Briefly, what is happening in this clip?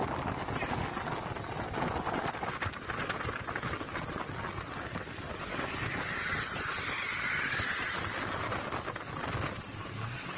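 Speedboat engine running steadily at speed, with wind buffeting the microphone.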